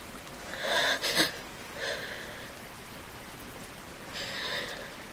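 A woman's slow, soft sleep breathing close to the microphone: a louder breath about a second in, then two quieter breaths.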